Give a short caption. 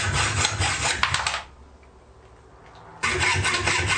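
Hacksaw cutting metal held in a bench vice.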